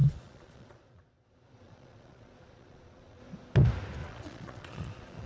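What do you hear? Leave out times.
Table tennis ball struck by rackets and bouncing on the table.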